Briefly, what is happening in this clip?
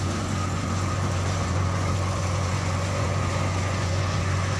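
Massey Ferguson 1035 tractor's three-cylinder diesel engine running steadily under load, belt-driving a threshing machine that is threshing mustard: a loud, even mechanical drone with a deep hum.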